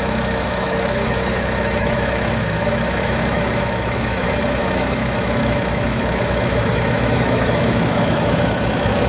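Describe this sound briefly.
VW Polo single-point-injection petrol engine idling steadily, heard close at the Bosch throttle-body injector unit.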